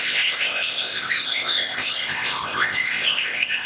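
Many caged songbirds singing at once, a dense unbroken chorus of overlapping whistled phrases, rising and falling chirps and trills; a white-rumped shama is among the singers.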